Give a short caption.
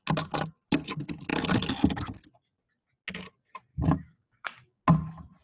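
Typing on a computer keyboard.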